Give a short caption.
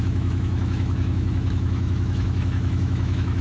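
A vehicle engine idling steadily, a low, even hum that holds at one speed.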